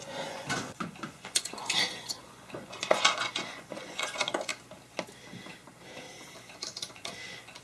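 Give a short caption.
Irregular small clicks, taps and rattles of hands handling a radio's plastic hand microphone and its power-cord connector.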